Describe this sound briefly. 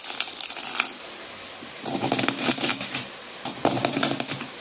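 Broken slate-pencil pieces clattering and crunching against each other in a bowl as they are stirred by hand and pressed with the base of a glass, in repeated bursts of dense small clicks with short breaks.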